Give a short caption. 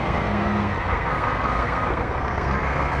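Slow-traffic engine noise: a small motorcycle ridden at low speed.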